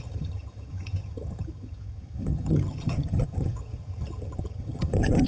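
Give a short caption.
Muffled water sounds heard through a submerged camera: gurgling and sloshing with scattered knocks.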